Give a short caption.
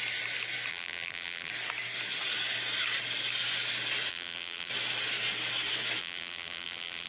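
A small motor or mechanism running steadily with a fast, even rattle of clicks.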